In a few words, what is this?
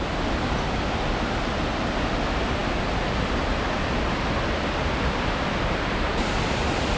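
river rapids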